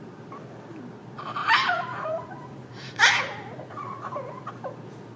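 Yorkshire terrier begging to play: two short, high yips about a second and a half apart, then a thin, high whine.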